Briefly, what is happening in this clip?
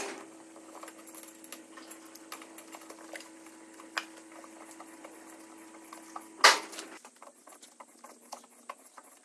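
Hand tap turned with a tap wrench, cutting M10 threads in the steel top plate of a riser block: faint, irregular clicks and scrapes as the tap works round.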